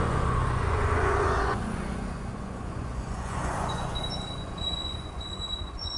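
Motorcycle engine running under wind noise on the microphone as the bike slows and pulls up. The wind hiss drops away about one and a half seconds in, leaving the engine at a low idle, with a faint high steady tone near the end.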